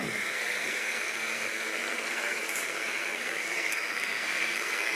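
Wand blender's motor driving its mini chopper bowl, running steadily and loudly with an even high whine as it chops walnuts, garlic and parsley into pesto.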